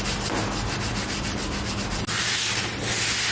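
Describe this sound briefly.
A clay bar rubbed back and forth over wet, lubricated car paint, a fine scraping friction of paint decontamination.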